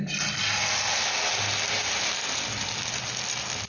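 Beaten egg mixed with chopped onion and green chilli poured into hot oil in a non-stick pan, sizzling steadily as it fries. The sizzle starts a moment after the pour begins and cuts off just before the end.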